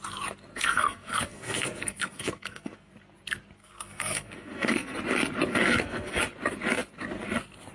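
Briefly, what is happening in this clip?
Freezer frost crunching as it is scraped with a spoon and eaten: irregular clusters of sharp, gritty crunches.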